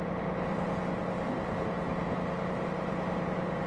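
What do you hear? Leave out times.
Steady drone of a ship's diesel engine running at low, even speed, a low hum with a few constant tones.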